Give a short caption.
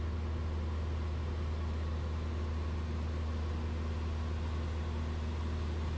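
Steady engine drone with a loud low hum and a few constant tones above it, unchanging throughout.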